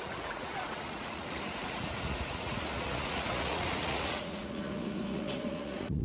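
Small waves washing in and breaking on a sandy beach. About four and a half seconds in this gives way to the steady hum of an airliner at its boarding door, and just before the end a loud low rumble starts suddenly.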